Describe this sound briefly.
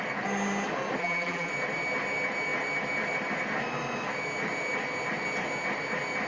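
Lock pick working the pins of a pin-tumbler lock cylinder under tension, with a few light clicks over a steady hiss and a faint high whine.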